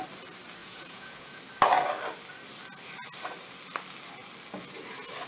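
Rehydrated textured soy granules frying in a pan, stirred and scraped with a plastic spoon against a steady sizzle, with one louder scrape about two seconds in and a few light clicks of the spoon.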